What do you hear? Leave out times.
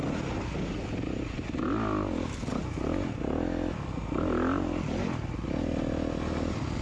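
Dirt bike engine being ridden hard, its revs rising and falling again and again as it accelerates, shifts and backs off.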